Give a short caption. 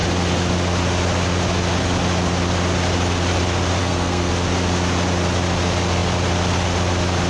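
Cessna 172's piston engine and propeller droning steadily in cruise flight: a constant deep hum with a rush of air over it, never changing pitch.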